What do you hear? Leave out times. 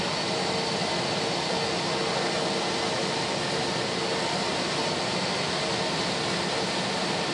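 Steady, loud jet noise from an Airbus A320 standing at the gate: an even rush of air with a constant whine on top, neither rising nor falling.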